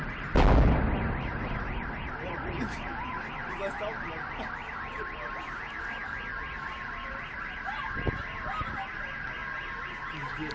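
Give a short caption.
A propane tank explosion.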